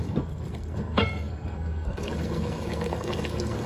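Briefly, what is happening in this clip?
Chicken korma bubbling and frying in an aluminium pot as the masala is stirred with a wooden spatula, with light scrapes and knocks of the spatula against the pot.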